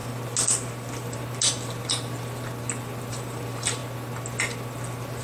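Dungeness crab shell being picked apart by hand: irregular small cracks and clicks of the soft shell, with faint wet squishes of the meat, over a steady low hum.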